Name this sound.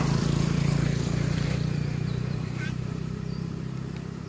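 engine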